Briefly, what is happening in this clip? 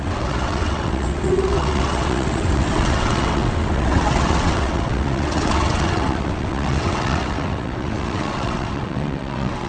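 Two Class 37 diesel locomotives, 37612 and 37610, with their English Electric V12 engines running, passing with an infrastructure test train. There is a heavy engine rumble and a regular clatter of wheels on the rails.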